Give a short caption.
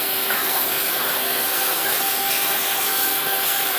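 Electric woodworking machines (sanders and a drill press) running steadily, with a constant hum and motor tones that dip and recover again and again as the wood is pressed into them.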